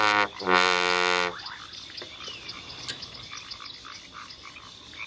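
Trombone playing two held notes, the second higher, ending about one and a half seconds in. Then frogs calling in short croaks, about three a second, over a steady high tone.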